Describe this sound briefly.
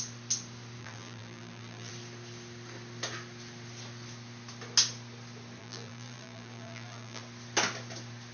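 Sharp clinks of a metal utensil against an aluminium pot of boiling potatoes being checked for doneness.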